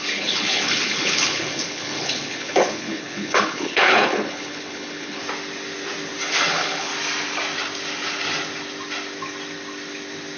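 Kitchen tap running briefly into the sink over a stainless steel colander of shrimp, then a few sharp knocks of the metal colander, the loudest about three and a half seconds in. A faint steady low hum runs underneath.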